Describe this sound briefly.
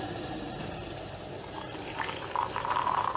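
Tea pouring from a teapot into a cup.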